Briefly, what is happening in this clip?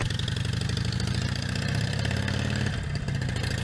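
Harley-Davidson Iron 1200's air-cooled V-twin engine running steadily as the motorcycle is ridden.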